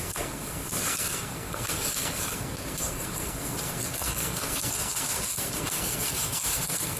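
A kitchen knife slicing through a lump of beef fat on a cutting board: soft rubbing, scraping strokes with scattered light clicks of the blade.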